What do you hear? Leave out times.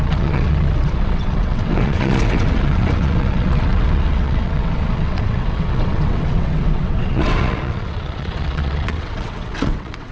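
Linde forklift's engine running steadily, heard from the driver's seat in the cab.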